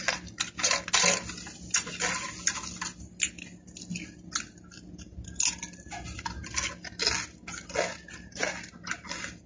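A person chewing crisp, round Red Chili snack chips with the mouth, making many short, irregular crunches.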